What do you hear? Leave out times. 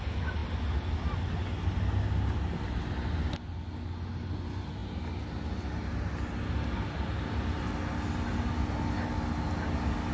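Outdoor city ambience: a steady rumble of road traffic with people's voices in the background.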